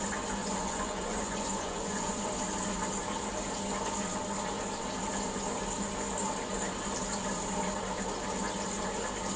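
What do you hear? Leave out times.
Aquarium filter running: a steady trickle of water with a constant hum that does not change.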